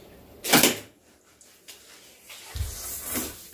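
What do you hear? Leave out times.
Eating noises as noodles are lifted with metal chopsticks and slurped: uneven small clicks, rustles and mouth sounds.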